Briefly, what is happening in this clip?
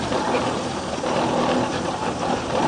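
Gaar-Scott steam traction engine driving slowly past at close range, with a continuous loud clatter of running gear and steel lugged wheels on gravel.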